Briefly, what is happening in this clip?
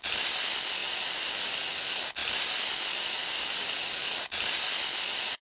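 Hissing spray from a rubber-bulb mist sprayer.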